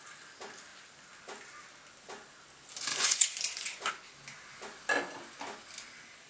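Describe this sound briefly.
Gas stove burner hissing under a small saucepan of heating water, with faint clicks.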